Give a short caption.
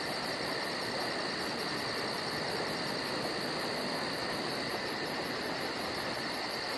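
Steady chorus of insects: a fast, even, high-pitched pulsing trill over a constant hiss, with a few steady high tones.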